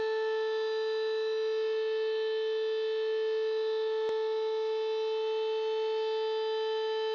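Fire station alarm siren sounding loud and steady on one held pitch, calling the volunteer firefighters out to an emergency.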